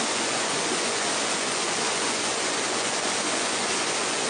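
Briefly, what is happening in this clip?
Mountain stream running over rocks and small cascades, a steady, even rush of water.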